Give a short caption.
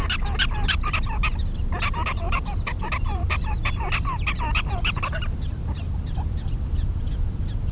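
Prairie dog alarm calls.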